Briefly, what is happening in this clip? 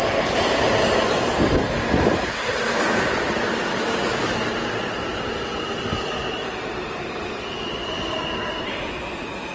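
NYC Subway R160A-1 train running on the tracks.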